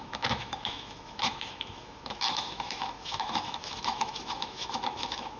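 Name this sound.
wire brush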